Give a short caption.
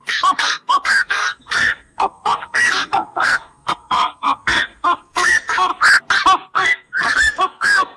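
Black-crowned night heron ('koak') calls.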